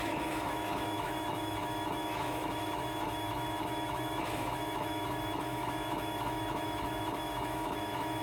Sound effects > Other mechanisms, engines, machines
PLA 3d Printer by TamOcello - monoprice ultimate 3 (printer) - pixel 9 pro xl (recorder)
Uploading on behalf of TamOcello. A monoprice ultimate 3 printing one layer. Recorded with a Pixel 9 pro Xl, google recorder app, placed on-top of the printer. You don't have to credit, but if you do, please include : PLA 3d Printer by TamOcello.
3d-printer, Indoor, Ontop, phone-recording, Pixel9, Pixel-9-pro-xl, PLA, Single-layer, TamOcello